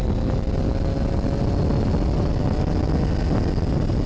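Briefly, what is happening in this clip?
Motorcycle engine running under way on a winding road.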